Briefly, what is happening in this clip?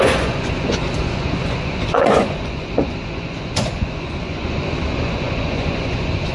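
Scattered metal clanks and wooden knocks from handling a motorcycle strapped down on a wooden trailer deck.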